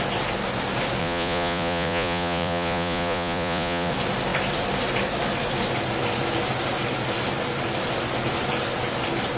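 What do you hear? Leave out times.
Heavy rain falling steadily on paving, puddles and tree leaves, an even hiss.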